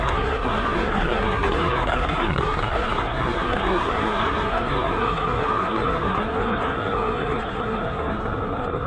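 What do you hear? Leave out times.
Car-wash machinery running with a loud, steady rushing noise.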